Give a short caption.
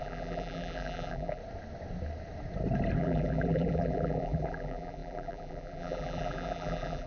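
Scuba diver breathing through a regulator.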